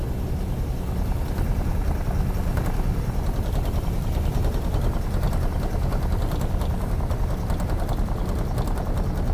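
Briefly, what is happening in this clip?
Steady deep road and engine rumble inside a moving coach bus at highway speed.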